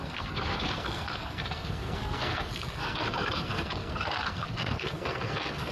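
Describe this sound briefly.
Water slapping and splashing against a sailboat's hull as it moves through choppy water, over steady wind rumble on the microphone.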